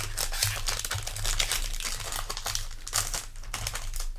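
Foil wrapper of a Magic: The Gathering booster pack crinkling in the hands as the pack is opened and the cards slid out: irregular crackles that thin out near the end.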